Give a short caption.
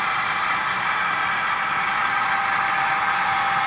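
Model coal train running past on layout track: a steady diesel-engine sound from the sound-equipped model locomotives mixed with the rolling of the loaded hoppers.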